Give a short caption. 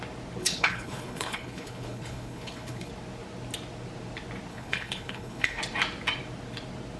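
Mussels being eaten by hand: scattered sharp clicks and wet smacks of shells being handled and pried open and of chewing, over a faint steady hum.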